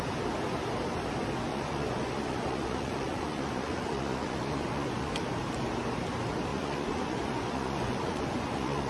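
Steady rushing air noise with a faint low hum from a Taiwan High Speed Rail train standing at an underground platform before departure, with one light click about five seconds in.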